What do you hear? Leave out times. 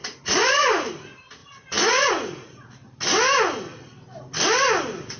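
Hand-held power drill/driver running in five short trigger pulls on the bolts of a Yamaha Lagenda 115 Fi motorcycle engine being dismantled, its motor whining up in pitch and back down on each pull, with small metal clicks between them.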